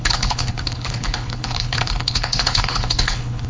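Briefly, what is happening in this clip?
Continuous touch-typing on a backlit full-size computer keyboard with low-profile keys: a dense, irregular patter of key clicks.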